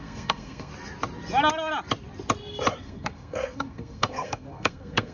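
Heavy cleaver chopping trevally on a wooden log block: a series of sharp chops, about two a second.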